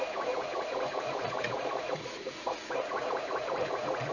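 Bambu Lab A1 3D printer running at ludicrous speed, with a steady motor hum and irregular clicking from the extruder skipping. It cannot push the filament fast enough at this speed, and the printing is going really bad.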